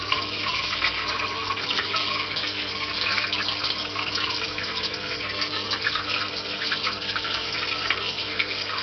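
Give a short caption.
Aquarium filter running: a steady stream of water trickling and dripping into the tank, over a low steady motor hum.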